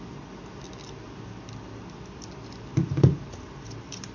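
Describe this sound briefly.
Scattered small plastic clicks and taps as the LG Optimus 7's housing is pressed and snapped together, over a steady background hiss.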